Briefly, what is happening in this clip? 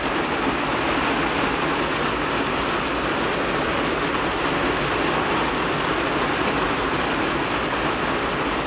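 Steady rain falling, a continuous even hiss with no let-up.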